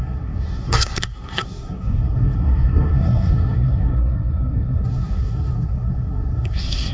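Steady low outdoor rumble, with a quick cluster of three or four sharp clicks about a second in from the Shimano Stradic spinning reel being handled as the retrieve begins.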